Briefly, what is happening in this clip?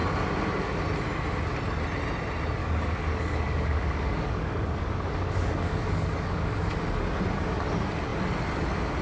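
Heavy diesel engine of earthmoving equipment running steadily under load.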